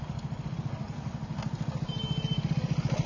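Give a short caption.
Motorcycle engine running steadily at low speed as it pulls the beam of a wooden kolhu oil press round and round, turning the press in place of a bullock.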